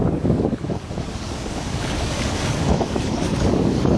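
Shallow ocean surf washing up the beach, its hiss swelling about two seconds in as a wave runs up, under heavy wind buffeting on the microphone.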